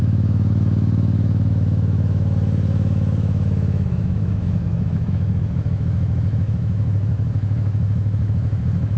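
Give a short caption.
Yamaha MT-07's parallel-twin engine running steadily under way on the move.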